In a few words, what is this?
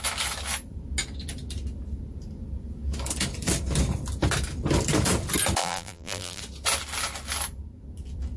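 reloading press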